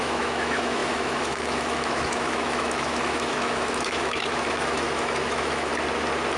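A duckling dabbling its bill in a bowl of water: small scattered splashes and wet clicks, a cluster of them about four seconds in, over a steady background hiss with a faint low hum.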